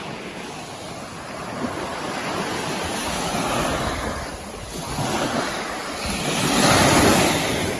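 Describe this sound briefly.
Small sea waves washing onto a sandy shore, mixed with wind on the microphone.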